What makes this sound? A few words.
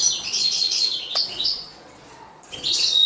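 songbird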